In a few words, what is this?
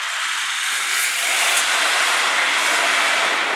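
car exhaust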